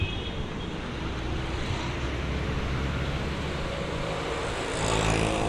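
Road traffic: auto-rickshaws and other vehicles passing, with a steady low engine hum through the middle. The sound cuts off abruptly near the end.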